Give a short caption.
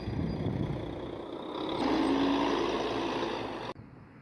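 City buses driving past and turning close by, engine running under wind noise.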